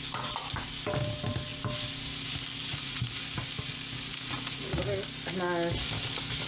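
Diced onion and celery sizzling steadily in butter in a nonstick frying pan, stirred with a wooden spoon that scrapes and knocks against the pan, with a couple of brief squeaks. Near the end, chopped apple is tipped into the pan.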